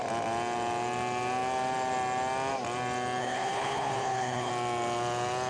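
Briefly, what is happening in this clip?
Large Stihl 070 chainsaw running at high revs while ripping lengthwise through a big bengkirai hardwood log.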